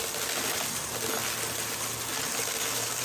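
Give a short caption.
Shark upright vacuum running over a shaggy rug with a steady motor hum, sucking up a mix of glitter, sequins and dry grit with a continuous crackling, rattling crunch that swells louder in a few surges.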